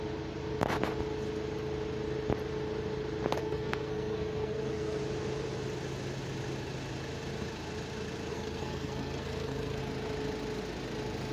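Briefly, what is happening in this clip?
Steady drone of factory machinery with a constant hum, broken by occasional sharp knocks and clanks.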